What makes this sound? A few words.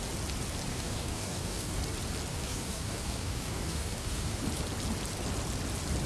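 rain and thunder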